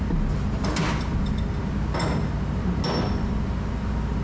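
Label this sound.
hand tools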